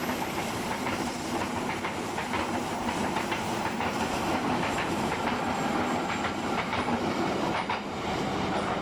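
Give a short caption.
Diesel-electric locomotives and a passenger train passing close by: the engines run, and the wheels clack over rail joints.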